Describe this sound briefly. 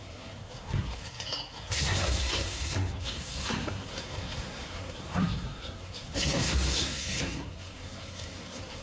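Five-lane powder stick-pack fill-and-seal machine running through its cycle.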